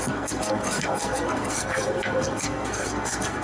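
Tarot cards being shuffled by hand: a soft, irregular run of papery flicks and rustles as the cards slide against each other.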